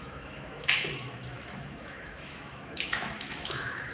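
Tap water running into a washbasin while a face is washed by hand, with two louder splashes, about a second in and again about three seconds in.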